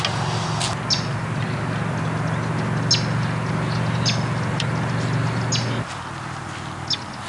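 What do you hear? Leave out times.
Scattered short, high bird chirps over a steady low rumble.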